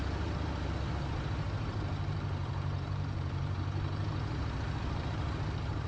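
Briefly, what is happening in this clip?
Light aircraft's single piston engine and propeller turning over at low taxiing power, heard from inside the cockpit.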